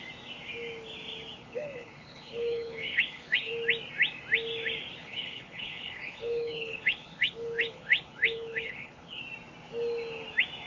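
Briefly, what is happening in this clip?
Dawn-chorus-style woodland birdsong: many birds singing at once in a busy, overlapping high chorus.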